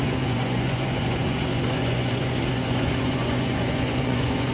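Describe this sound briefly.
Small jump plane's engine and propeller droning steadily, heard from inside the cabin in flight.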